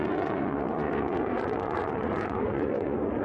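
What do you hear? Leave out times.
Mitsubishi F-2 fighter's General Electric F110 turbofan roaring loudly through its display manoeuvres.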